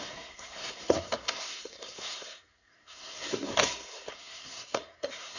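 Cotton denim jeans rustling and brushing against the floor as they are spread out and smoothed by hand. There are a few short rustles, the longest about three and a half seconds in, and a couple of faint ticks near the end.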